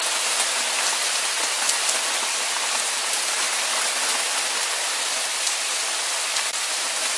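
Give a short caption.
Steady rain falling: an even hiss of many raindrops that holds at the same level without a break.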